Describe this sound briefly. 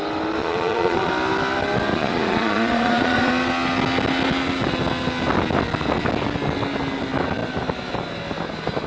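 Triumph sport bike engine heard from onboard, revving up through the gears with its pitch climbing and dropping at each upshift.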